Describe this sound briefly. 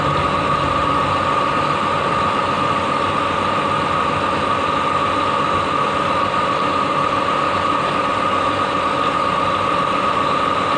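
A steady machine hum with a constant high whine running unchanged throughout.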